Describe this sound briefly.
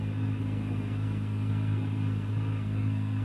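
Steady engine drone of a Tata Magic shared van, heard from inside its passenger cabin as it drives along the highway, with road and wind hiss on top.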